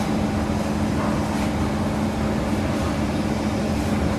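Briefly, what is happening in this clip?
Kawasaki C151 electric multiple unit heard from inside the train: steady running noise with a constant hum that stays at one pitch.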